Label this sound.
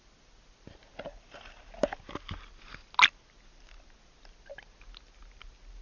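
handling noise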